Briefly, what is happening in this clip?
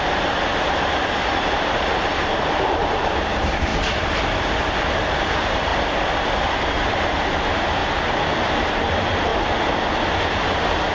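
Steady running noise of a Bombardier T1 subway car heard from inside the car: wheels on the rails and the car's running gear, holding an even level throughout.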